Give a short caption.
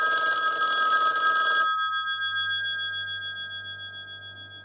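Western Electric 500 rotary telephone's bells ringing in the American single-ring cadence.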